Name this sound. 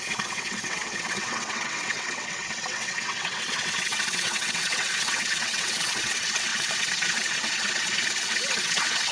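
hiss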